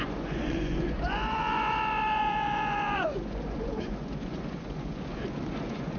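A man's long, strained cry of pain, held at one pitch for about two seconds from about half a second in, rising at the start and dropping away at the end, over a steady low rumble.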